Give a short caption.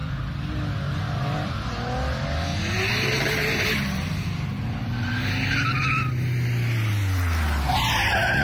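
Drift car's engine revving up and down hard as it slides.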